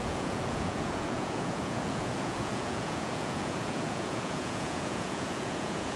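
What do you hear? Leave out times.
Heavy surf: big waves breaking and washing up a stony beach in a continuous rushing noise.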